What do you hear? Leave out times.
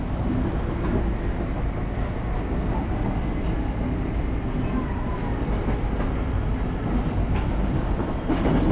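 Train running, a steady low rumble with faint scattered clicks of the wheels on the rails.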